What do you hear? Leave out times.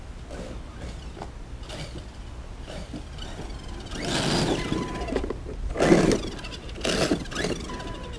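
Redcat Landslide RC monster truck's electric drivetrain given short stabs of throttle.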